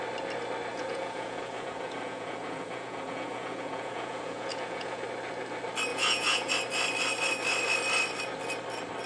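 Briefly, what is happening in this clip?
Surface grinder running steadily, its wheel grinding a steel block while the table is cranked under it by hand.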